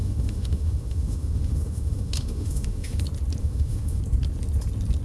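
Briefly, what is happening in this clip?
Birch logs burning in a fireplace: a steady low rumble of flame with frequent small, irregular crackles and pops from the wood.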